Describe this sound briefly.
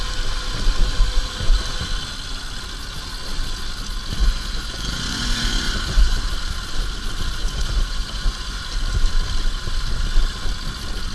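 Bajaj Pulsar RS200 motorcycle ridden slowly over a rough, stony dirt track. A steady low rumble with uneven jolts and clatter from the ride is picked up close on the rider's camera.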